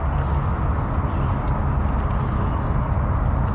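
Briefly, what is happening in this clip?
Steady outdoor ambience: a thin, high insect drone, like crickets, over a low rumble, with a few faint clicks.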